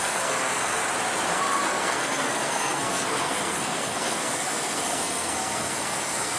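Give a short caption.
Heavy diesel trucks grinding up a steep wet grade, engines labouring under load, over a steady hiss of tyres on wet asphalt.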